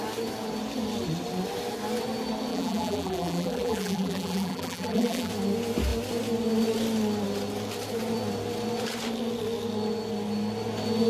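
Bissell bagless upright vacuum cleaner running steadily, its motor hum wavering slightly in pitch as it is worked over the floor, with a faint high whistle. Scattered short crackles of gritty debris are being sucked up.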